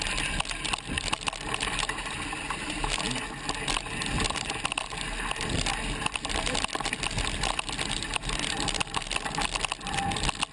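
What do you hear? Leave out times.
Mountain bike ridden fast over a dirt forest trail: tyres on the dirt and a constant clattering and knocking of the bike over roots and bumps, loud and unbroken.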